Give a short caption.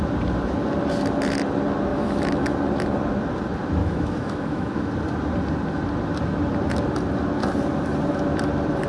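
Car driving, heard from inside the cabin.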